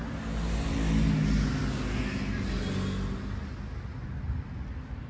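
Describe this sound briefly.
A car driving past on the street.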